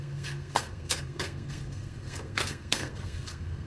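Deck of oracle cards being shuffled by hand to draw a card: a string of short, irregular flicks and clicks.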